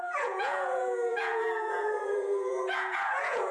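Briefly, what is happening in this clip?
A miniature pinscher and a boxer–pit bull mix howling together, their voices overlapping in long howls that fall in pitch.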